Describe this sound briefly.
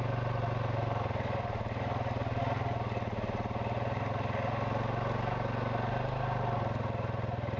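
Quad (ATV) engine running steadily at low speed on a dirt trail.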